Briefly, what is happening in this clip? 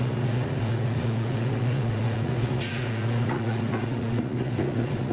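Drum coffee roaster running with a steady low hum from its motor and blower, while a few sharp metallic clicks and knocks come from the front of the machine as it is handled.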